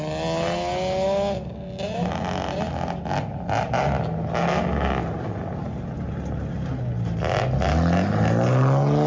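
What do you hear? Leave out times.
Engines of lowered old Toyota-style kaido racer sedans.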